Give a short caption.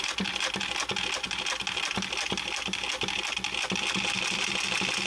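Singer 111W101 industrial walking-foot sewing machine, driven by a servo motor, stitching through denim at six stitches per inch.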